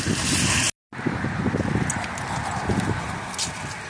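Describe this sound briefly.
Wind buffeting a phone microphone in irregular gusts, with scattered footsteps on concrete steps.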